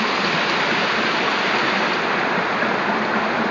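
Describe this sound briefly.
Steady rushing of a stream's flowing water.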